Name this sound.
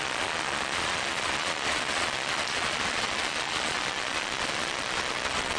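ambience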